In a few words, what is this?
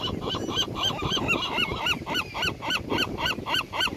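gull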